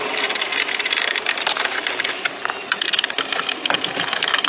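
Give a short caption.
Irregular light clicks and taps of a nut driver and a small bolt being worked and handled at plastic dashboard trim.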